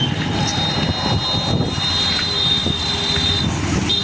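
Wind rushing over the microphone and engine and traffic noise while riding through a town street among motorcycles, with a thin, steady high whine that breaks off briefly near the end.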